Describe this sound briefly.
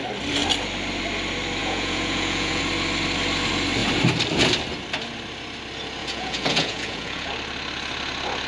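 Iveco ACCO garbage truck's diesel engine running while its side-loader arm picks up and empties a wheelie bin, with several knocks and clatters.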